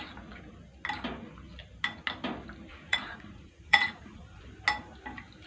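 Metal spoon and wooden chopsticks clinking against a ceramic bowl while fish pieces are tossed in beaten egg: about a dozen short, bright clinks at an irregular pace, with soft wet stirring between them.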